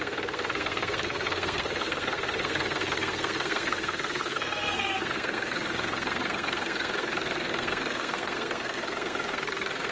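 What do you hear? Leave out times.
Powertrac tractor's diesel engine running steadily, its firing heard as a fast, even pulse, as it drives round over spread mung bean plants to thresh them.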